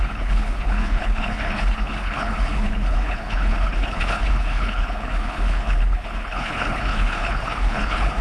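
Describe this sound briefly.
A car driving at steady road speed: constant rumble of wind buffeting the microphone, with road and engine noise.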